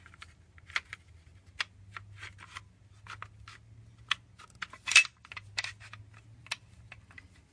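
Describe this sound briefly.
Metal parts of a Kel-Tec RFB rifle clicking, knocking and scraping as the bolt carrier is worked onto the action to line up its grooves. The clicks come irregularly, a few of them sharp and loud.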